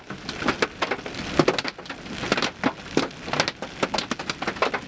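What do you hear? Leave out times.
Large hail pelting down, a dense clatter of sharp impacts.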